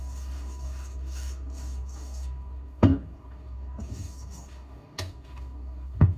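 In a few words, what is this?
dough handling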